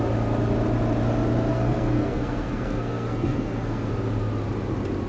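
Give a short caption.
A Tata Nano's 624 cc two-cylinder petrol engine heard from inside the cabin while driving slowly, its pitch rising and falling several times as it speeds up and eases off, over tyre and road noise.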